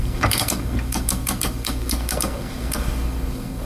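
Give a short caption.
Scattered light clicks and taps from hands handling a fishing reel and line on a linewinder while the line is threaded around the level wind and tied on.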